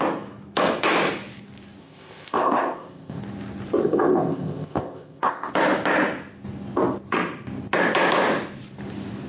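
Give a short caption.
Hammer blows on timber rafters.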